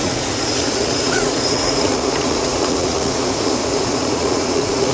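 Steady cabin noise inside a Boeing 737-500 taxiing: the even hum of its CFM56 jet engines at low power with air-conditioning hiss and a faint steady high whine.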